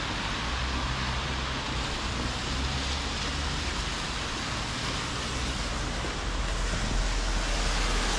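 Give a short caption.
Traffic on wet city streets.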